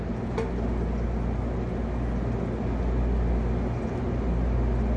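Steady drone of commercial kitchen ventilation running, with two light clicks in the first second as shrimp are lifted from the frying pan onto the plate.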